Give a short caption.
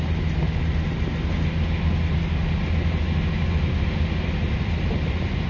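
Interior of a Scania N230UB single-deck bus under way: the five-cylinder diesel engine runs with a loud, steady low rumble, mixed with road and body noise in the saloon.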